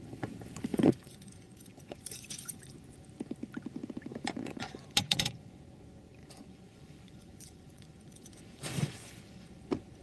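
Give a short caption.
Handling sounds of a small pike hooked on a lure: scattered clicks, rattles and rustles.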